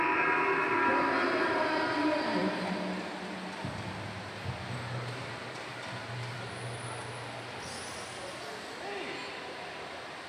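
A loud, steady, horn-like droning tone with several pitches sounding at once. It fades and drops to a lower pitch about two and a half to three and a half seconds in, and carries on more weakly until about seven and a half seconds in.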